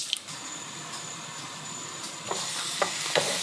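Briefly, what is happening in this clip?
Gloved hands tossing japchae, glass noodles and vegetables, in a stainless steel bowl: irregular soft clicks and rustles.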